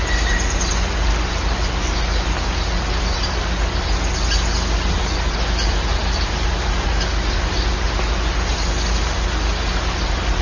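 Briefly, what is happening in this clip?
Sabayad flatbread frying in a nonstick pan: a steady sizzling hiss.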